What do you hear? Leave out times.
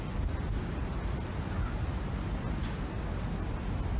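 Steady wind rushing over open ground, with a low, gusty rumble of wind buffeting the microphone.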